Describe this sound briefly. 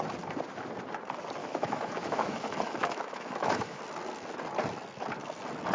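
Mountain bike descending fast on rocky dirt singletrack, heard from a helmet-mounted GoPro: a continuous rushing noise with a dense, irregular clatter of tyres and bike over stones and bumps.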